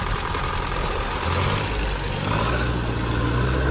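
Humvee diesel engine running as it fords a river deep enough to cover the hood, over a steady rush of water noise. The engine's low hum comes up stronger about one and a half seconds in.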